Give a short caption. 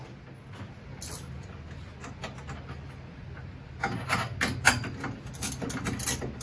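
Socket ratchet wrench being worked back and forth.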